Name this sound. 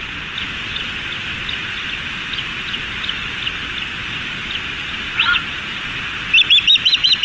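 osprey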